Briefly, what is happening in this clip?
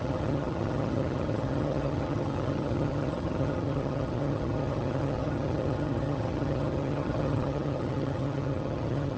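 Robin DR400 light aircraft's piston engine and propeller droning steadily in flight, heard from inside the cockpit, with a constant hum running through the drone.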